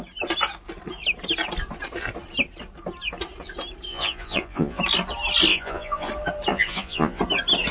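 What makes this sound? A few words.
chicken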